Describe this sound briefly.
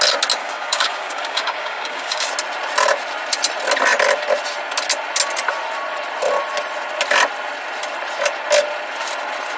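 Irregular light metallic clicks and clinks of steel tubing and a clamp being handled and set on a truck frame, with a few louder knocks scattered through.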